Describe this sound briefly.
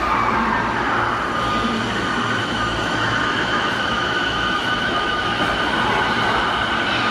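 JR East E217 series electric train pulling away from the platform and gathering speed: its traction motors whine in steady tones over a rumble.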